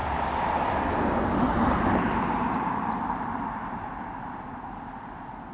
Soundscapes > Nature
A recording of a train and cars passing by near a bridge.
ambience, Field, recording, residential, traffic, train